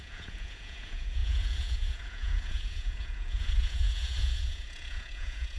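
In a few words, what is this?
skiing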